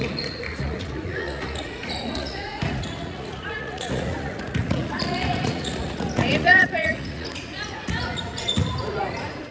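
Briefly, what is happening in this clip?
A basketball game on a gym's hardwood court: the ball bouncing in repeated sharp knocks, with players' and spectators' voices talking indistinctly in the echoing hall.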